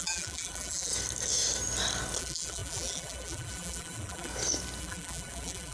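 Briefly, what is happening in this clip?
Close-up eating sounds: crisp crunching and chewing of fried spinach crisps, with a metal spoon and fork clinking against a ceramic bowl.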